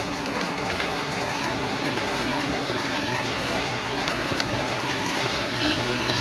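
HO-scale model diesel locomotive and cars running on the layout's track: a steady rolling rush of wheels and motor. It gets a little louder, with light ticking, as the train passes close by in the last couple of seconds.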